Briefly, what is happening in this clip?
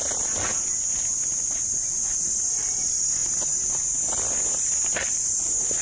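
Insects shrilling in a steady, high-pitched drone, with a couple of faint knocks.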